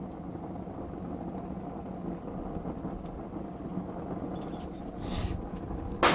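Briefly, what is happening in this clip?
Steady low rushing hum of a Weber gas grill's burners running under a griddle plate.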